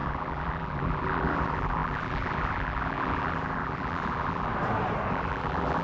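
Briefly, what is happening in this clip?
Steady road traffic noise: cars passing continuously, with a constant low rumble.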